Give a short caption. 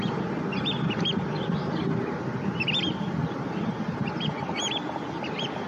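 Outdoor pasture ambience: small birds chirping on and off over low background noise.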